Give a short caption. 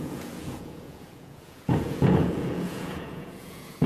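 Aerial fireworks bursting.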